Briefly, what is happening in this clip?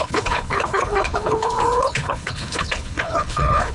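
Cochin bantam chickens clucking.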